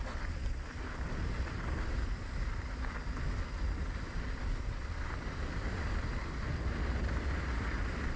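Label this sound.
wind noise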